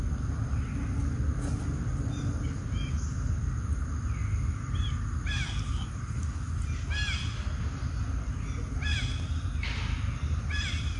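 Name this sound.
animal call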